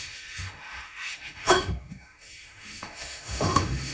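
Cleaning cloth being wiped over a white nightstand: soft, irregular rubbing and handling noises, with one louder brief stroke a little before halfway.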